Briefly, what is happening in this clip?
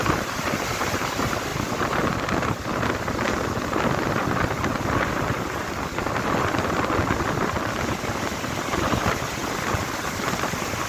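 Ocean surf breaking and washing up the beach.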